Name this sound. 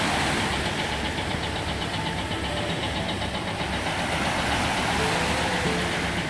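waves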